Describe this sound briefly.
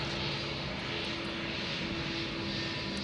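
Airbus A320's twin IAE V2500 turbofans running at low taxi power, a steady jet rumble with a high, even fan whine and no spool-up.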